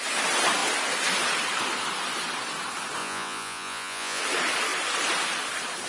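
Sea waves washing in as a steady rush of surf, swelling about half a second in and again around four and a half seconds in.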